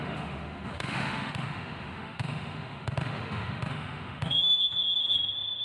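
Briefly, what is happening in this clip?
Volleyballs being struck and landing, a string of sharp thuds with players' voices in a large sports hall.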